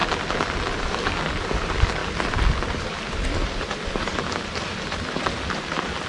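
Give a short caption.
Pouring rain falling steadily: a continuous hiss of drops on wet ground.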